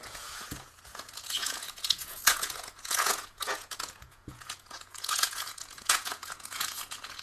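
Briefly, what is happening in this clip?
Trading card packs being opened by hand: foil wrappers crinkling and tearing in irregular bursts.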